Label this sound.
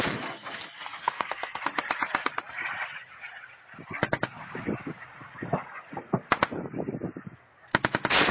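autocannon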